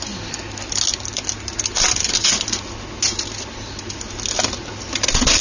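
A metal aerosol can being handled, with scattered clicks and light knocks, then loud crinkling of a clear plastic bag near the end.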